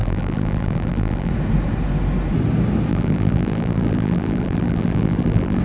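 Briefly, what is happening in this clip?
Car cruising on a highway, heard from inside the cabin: a steady low rumble of tyres and engine.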